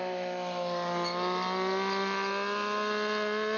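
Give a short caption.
Sport motorcycle engine held at steady revs during a stunt.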